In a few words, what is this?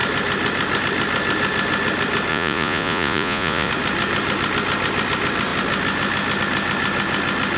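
diesel engine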